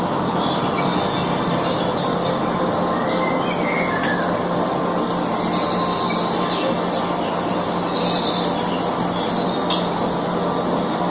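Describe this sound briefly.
Birds chirping in short, rapid, high-pitched trills over a steady hiss.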